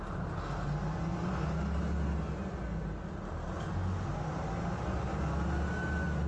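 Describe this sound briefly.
City bus engine running as the bus pulls away and drives on, heard from the driver's seat, with most of the sound low-pitched.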